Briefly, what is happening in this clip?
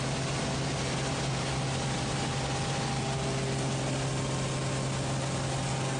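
Steady drone of a small plane's engine and propeller, heard from inside the cabin in flight.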